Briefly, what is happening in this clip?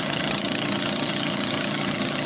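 Dando Terrier drilling rig running while drilling: a steady engine drone with a fast, even mechanical rattle.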